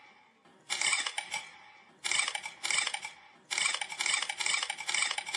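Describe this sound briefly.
Bright metallic jingling, like coins or small bells ringing.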